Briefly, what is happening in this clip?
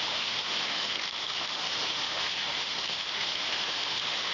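Steady rain, an even, unbroken hiss.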